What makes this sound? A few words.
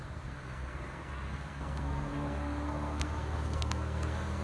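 engine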